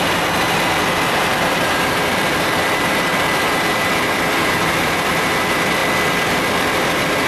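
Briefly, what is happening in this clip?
Tour helicopter's turbine engine and rotor heard from inside the cabin: a loud, steady, unbroken drone with thin high whining tones on top.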